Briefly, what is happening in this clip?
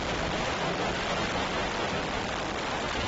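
Racing kart engine running at speed, heard onboard, with its note rising and falling. It is loud and heavily mixed with wind rushing over the microphone.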